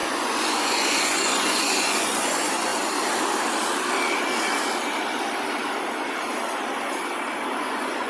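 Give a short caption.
Road traffic on a city street, a steady noise of passing cars and vans.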